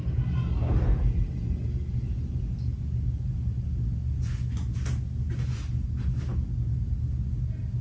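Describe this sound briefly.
A steady low rumble.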